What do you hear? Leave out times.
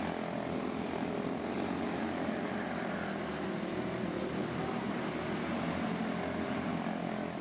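A pack of quarter midget race cars running at speed around a small oval, their small single-cylinder engines making a continuous overlapping drone that rises and falls in pitch as the cars lap.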